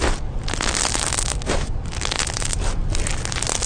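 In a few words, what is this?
slime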